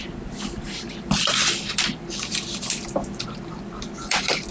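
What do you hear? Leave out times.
Trading cards and rigid plastic card holders being handled.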